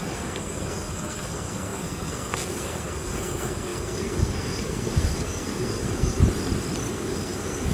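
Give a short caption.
Crickets chirping in a steady, regular pulsing rhythm with a thin high continuous trill above it. Low rumbles of wind on the microphone swell up several times.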